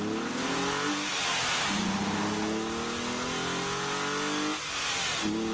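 Hyundai Genesis Coupe 3.8 GT's 3.8-litre V6 accelerating hard through its dual-outlet exhaust, the engine note rising steadily with the revs. Twice it breaks off and comes back lower, between one and two seconds in and again about five seconds in, as the six-speed manual is upshifted.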